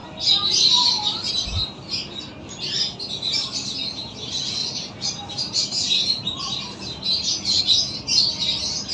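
A flock of lovebirds chattering, with many rapid, high chirps overlapping without a break.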